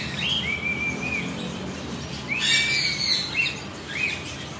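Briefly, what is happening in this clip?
Rainbow lorikeet calling: a series of shrill whistled chirps, some held briefly at one pitch.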